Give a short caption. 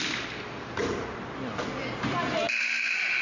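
Basketball bouncing on a hardwood gym floor during a free throw, several sharp bounces unevenly spaced, over voices in the gym.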